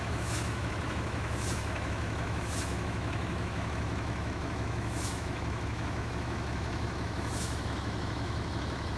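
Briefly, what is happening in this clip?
A fire engine's diesel engine idling, a steady low drone.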